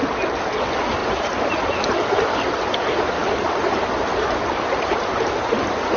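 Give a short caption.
Forest stream flowing, a steady, unbroken rush of running water.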